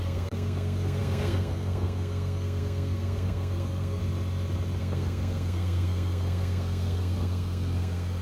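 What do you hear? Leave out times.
Small motorcycle engine of a tricycle (motorcycle with sidecar) running steadily, heard from on board.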